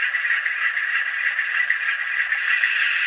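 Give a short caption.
DCC sound decoder in an N gauge Class 47 model locomotive playing the diesel engine's idle through tiny sugar-cube speakers, a steady, tinny drone with almost no bass.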